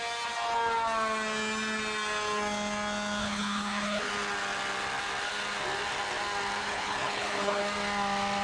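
Corded oscillating multi-tool running and cutting through vinyl plank flooring. It gives a loud, steady, pitched whine that sags briefly under load near the start, turns rougher and noisier about three and a half seconds in as the blade bites, and cuts off abruptly just before the end.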